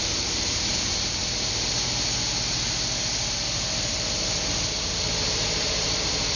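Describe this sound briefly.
Small stainless-steel olive paste machine running steadily on its electric motor: an even mechanical hiss and hum, with a faint whine that comes and goes.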